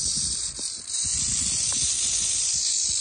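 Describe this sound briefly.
Timber rattlesnake rattling its tail.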